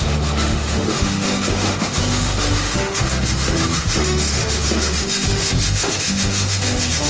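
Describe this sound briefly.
A wire whisk scrapes dry flour and cocoa powder through a metal mesh sieve in rapid, repeated rasping strokes.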